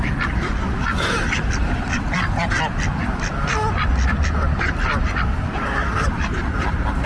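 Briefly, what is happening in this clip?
A flock of geese and ducks calling: many short honks and quacks, overlapping and closely spaced.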